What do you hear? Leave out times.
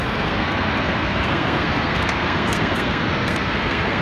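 Niagara's Horseshoe Falls: the steady, deep rush of the falling water, an even noise with no breaks.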